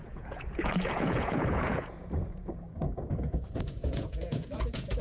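A rushing splash about a second in, then from about three and a half seconds a rapid, irregular drumming of knocks as a freshly landed yellowfin tuna beats its tail against the fiberglass deck.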